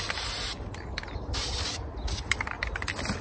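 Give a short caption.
Dry leaves and mesh fabric rustling in many short, irregular bursts as hands tuck leaves into the elastic loops of a ghillie suit.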